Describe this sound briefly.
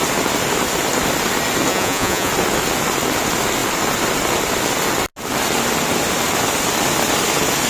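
Heavy rain falling steadily on a wet concrete lane and roofs, a dense even hiss.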